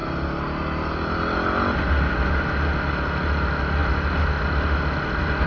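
Yamaha WR250R's 250 cc single-cylinder engine pulling away, its pitch rising for about two seconds. Then a louder, steady rush of engine and road noise.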